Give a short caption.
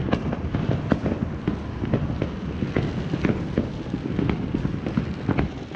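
Dense crackling and popping of fireworks going off.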